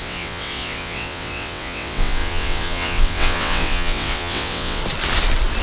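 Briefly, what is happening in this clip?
Bamboo-forest ambience with faint, short bird chirps and a few sharp clicks.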